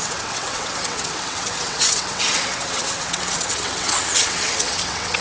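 Rustling and crackling of dry leaves and twigs on a woodland floor as a person moves about and picks things up, loudest about one and a half seconds in, over a steady outdoor hiss, with a couple of short high falling chirps.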